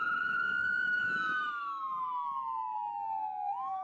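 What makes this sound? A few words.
siren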